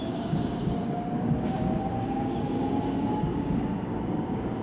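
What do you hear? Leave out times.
Electric train pulling out and accelerating: the rumble of its wheels, with a motor whine that rises steadily in pitch.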